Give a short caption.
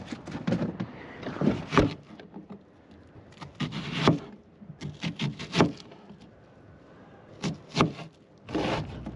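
Kitchen knife slicing an onion on a plastic cutting board: repeated sharp knife taps and scraping strokes, in short bursts with pauses between them.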